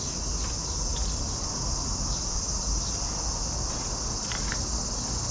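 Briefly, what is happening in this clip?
Steady, high-pitched chorus of insects in the trees.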